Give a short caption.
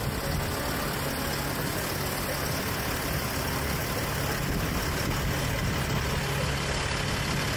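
An engine running steadily at idle, a low hum under a wash of noise.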